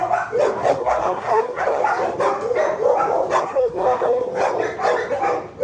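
Many dogs barking at once in a shelter kennel block: a dense, continuous chorus of overlapping barks and yelps with a few drawn-out notes.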